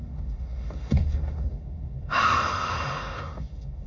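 A long sniff in through the nose at a paper perfume tester strip held under the nose, lasting a little over a second and fading out. A short soft knock comes about a second earlier.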